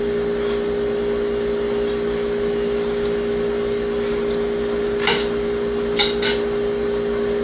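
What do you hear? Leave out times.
Fillet knife working through a northern pike fillet, ticking where the blade catches on the Y bones.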